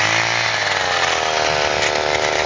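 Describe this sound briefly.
Engine of a gas-powered ice auger running under load while drilling through lake ice.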